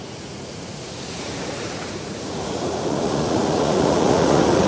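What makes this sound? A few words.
ocean waves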